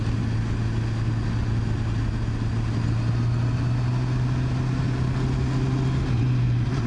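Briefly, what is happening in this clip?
Honda CB650R's inline-four engine running at steady cruising revs, with wind and road noise.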